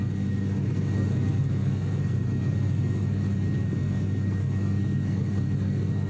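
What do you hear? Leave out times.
ATR 42-600 turboprop heard from the cabin at climb power: a steady, even drone from the engine and propeller, with a thin high whine above it.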